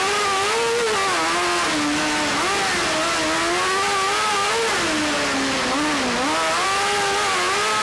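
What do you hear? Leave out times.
Loud race car engine heard from inside the cockpit, revving hard and rising and falling in pitch over and over as the car accelerates, shifts and takes corners.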